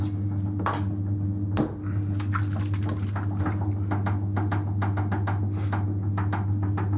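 Electric potter's wheel motor humming steadily as the wheel head spins. Over it a metal scraper scrapes the wheel head at the start, there is a single thump about two seconds in, and then wet hands centring a ball of clay make rapid squelching and slapping.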